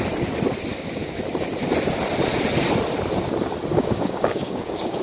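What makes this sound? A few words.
surf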